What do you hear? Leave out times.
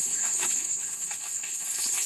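Insects chirring in a steady high drone, over scattered sharp crackles and pops from fish frying in hot oil in a wok over a fire.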